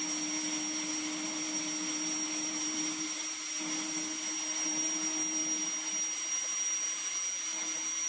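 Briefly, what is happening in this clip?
Turbomeca Astazou IIIC2 turboshaft of an Aérospatiale Gazelle SA341F2 helicopter running during start-up, a steady high-pitched turbine whine over a lower hum.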